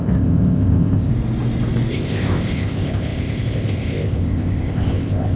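Servo motors and gears of a small wheeled line-following robot whirring as it drives off across a hard floor, rising about one and a half seconds in. Under it runs a steady low electrical hum.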